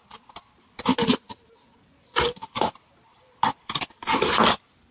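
Cardboard box and its packaging being handled by hand: irregular rustling and crinkling in short bursts, loudest about four and a half seconds in.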